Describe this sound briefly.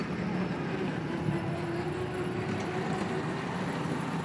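Kiddie train ride running on its rails: a steady rolling noise of the wheels and drive, heard from aboard the ride, with people's voices faintly behind.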